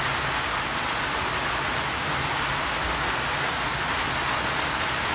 Soundscapes > Nature
Gentle spring rain may 05/02/2023
Gentle spring rain
country, field-recording, nature, rain, rural, spring